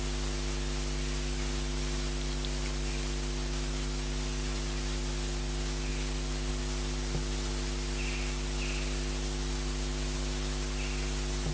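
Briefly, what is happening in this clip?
Steady electrical mains hum with a background hiss, unchanging throughout.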